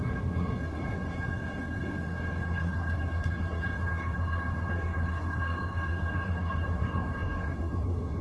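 Freight locomotive's multi-chime air horn held in one long blast that cuts off about seven and a half seconds in, over a steady low rumble.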